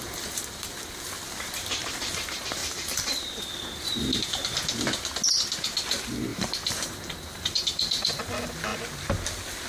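Forest birds calling: a slow falling whistle about three and a half seconds in, then bursts of rapid high trilled notes, about ten a second, that come back twice toward the end. A few soft low sounds come in between them.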